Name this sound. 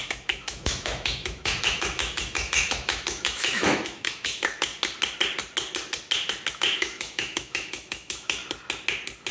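clay slapping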